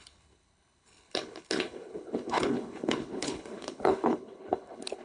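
Handling noise at a table: from about a second in, a run of rustling and crinkling with many sharp clicks, the loudest near the end, as a multimeter is picked up.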